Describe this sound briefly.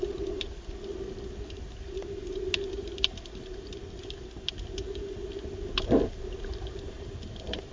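Underwater sound picked up by a camera filming the seabed.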